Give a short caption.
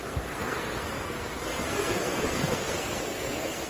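Small waves washing up onto a pebble-and-sand shore.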